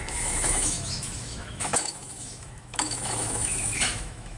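Exposed centrifugal clutch and gear of a Honda C70 engine turned by hand, clinking and whirring as they spin freely: the clutch housing has been modified to work as an automatic. Two sharp clicks about a second apart near the middle.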